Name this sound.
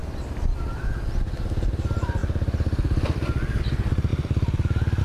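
engine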